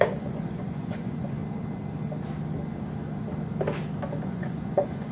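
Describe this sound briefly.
A spatula scraping and knocking inside a blender jar as thick sauce is poured out: a few scattered knocks.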